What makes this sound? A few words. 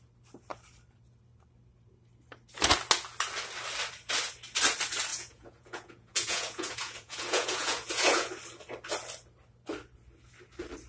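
rustling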